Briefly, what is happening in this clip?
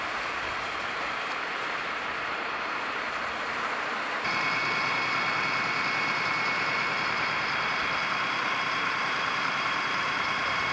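Fire engines running at the scene.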